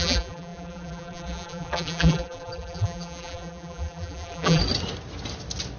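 Claws scratching and tapping on window glass and sill in a few short, sharp bursts: one at the start, one about two seconds in, and a louder one just before five seconds, with faint hiss between.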